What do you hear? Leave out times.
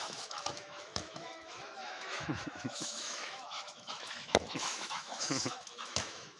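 Pit bull in a basket muzzle playing with a soccer ball on a hard court. The ball hits the ground with a few sharp thuds, and the dog barks among voices.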